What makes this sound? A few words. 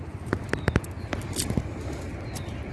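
fishing net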